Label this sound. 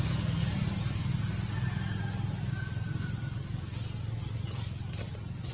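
vehicle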